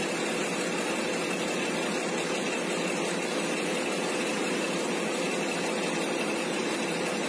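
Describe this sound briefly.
Steady drone of heavy machinery running nonstop, with a constant hum under it and no change in level.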